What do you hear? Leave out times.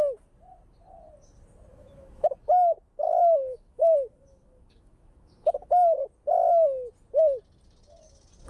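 Male spotted dove cooing, its call to a female.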